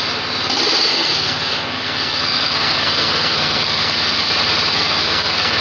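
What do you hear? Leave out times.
Small single-cylinder diesel engine running steadily while it belt-drives a paving-block press.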